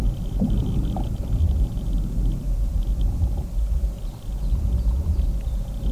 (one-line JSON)
{"title": "Šeimyniškiai, Lithuania, fallen tree", "date": "2022-05-17 18:10:00", "description": "Contact microphone on a wind-broken tree", "latitude": "55.54", "longitude": "25.58", "altitude": "116", "timezone": "Europe/Vilnius"}